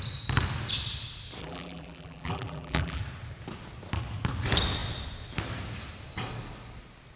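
Basketballs bouncing on a hardwood gym floor as two players dribble, the bounces landing at an uneven pace. Sneakers squeak briefly on the floor a few times, about half a second in, around the middle and near the end.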